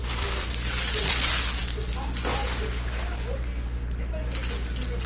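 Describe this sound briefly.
Foil trading-card pack wrappers crinkling and cards being handled and stacked, in irregular clusters of rustling, over a steady low hum.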